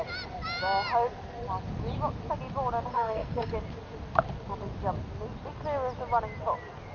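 Many short honking bird calls, like a flock of geese, repeated throughout, some rising then falling in pitch. A single sharp click about four seconds in.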